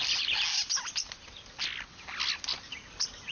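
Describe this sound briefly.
Starlings calling: a jumble of short chirps, clicks and whistles.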